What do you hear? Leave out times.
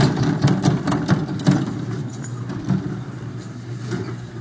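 Engine of the vehicle towing a wheeled roping dummy, running steadily, with frequent rattling and clicking over it.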